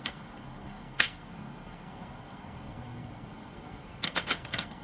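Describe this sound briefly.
Metal carburetor parts clicking and clinking against each other and a stainless steel tray as a motorcycle carburetor is taken apart.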